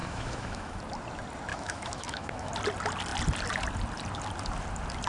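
Trout stream's current running through a fast chute, a steady even rush of water, with one sharp click about two and a half seconds in.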